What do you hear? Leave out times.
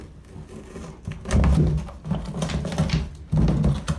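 A dog rummaging with its head in an open cardboard box: irregular rustling, scraping and bumping of the cardboard flaps, with scattered knocks.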